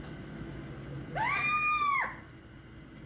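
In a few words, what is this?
owl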